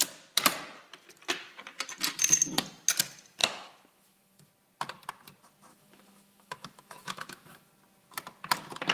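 Irregular sharp clicks and clatters of plastic magazine parts and linked rifle cartridges being handled and snapped together on a workbench while a DPM pancake magazine is assembled, with a quieter lull in the middle.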